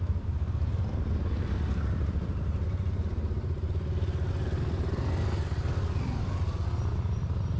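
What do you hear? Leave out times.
Motorcycle running along the road, with a heavy, steady wind rumble on the microphone.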